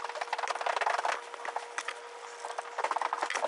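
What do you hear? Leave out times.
Sped-up sound of scissors cutting paper.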